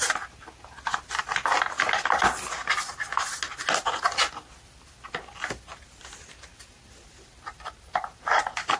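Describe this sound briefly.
Hard plastic side cover of a gaming chair being pushed and worked into place against the seat's side bracket: irregular clicks, scrapes and rustles.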